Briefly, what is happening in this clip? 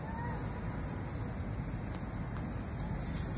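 Cicadettra xantes cicada buzzing, a continuous, steady high-pitched drone over a low rumble.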